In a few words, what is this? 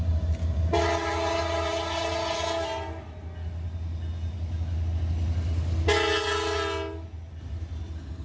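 train horn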